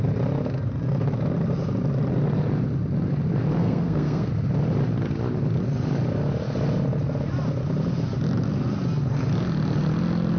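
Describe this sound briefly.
Trail dirt-bike engines running and revving, loud and continuous, their pitch rising and falling.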